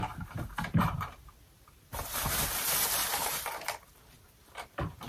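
Shoes being handled and set into a clear plastic shoebox: light knocks of shoe against plastic at the start, about a second in and near the end, with a rustling scrape about two seconds long in the middle.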